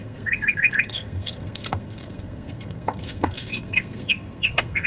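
A small bird chirping, each time one downward chirp followed by a quick run of four short chirps, twice. Between the chirps, a kitchen knife makes short crisp cuts through a red onion.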